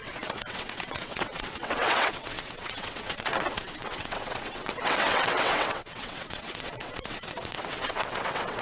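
Dry dead branches and twigs crackling and snapping as they are pulled from a brush pile and loaded into a woven bulk bag, with three louder rustling surges as armfuls are dragged through.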